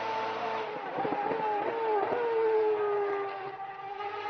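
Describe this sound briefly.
Racing car engine held at high revs on a steady high note.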